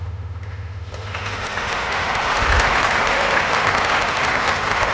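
Audience applauding in a theatre, starting about a second in and swelling to a steady clapping, over a low steady hum.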